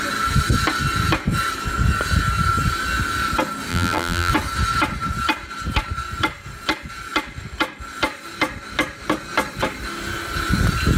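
Hammer tapping on wood: a few scattered knocks, then a steady run of sharp taps about two or three a second that stops about nine and a half seconds in, over a steady high-pitched hum.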